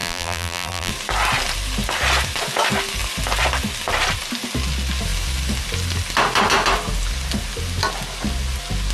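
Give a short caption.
Sliced onions and mushrooms sizzling as they land in a hot nonstick frying pan, with scraping and stirring noises as they are spread around.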